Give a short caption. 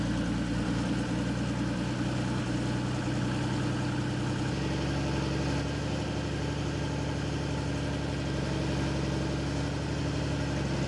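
Light piston helicopter running on the ground while its two-blade main rotor spins up.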